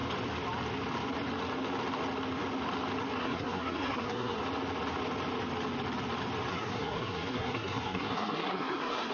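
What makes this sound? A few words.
drag car engine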